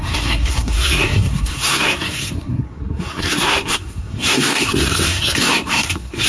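A spatula scrapes against a kadhai, stirring a thick mix of roasted gram flour (besan) and sugar syrup in uneven strokes.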